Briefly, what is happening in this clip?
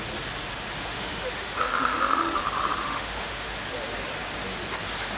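Outdoor crowd ambience: a low murmur of distant voices over a steady hiss.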